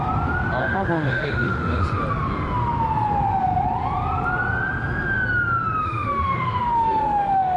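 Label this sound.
siren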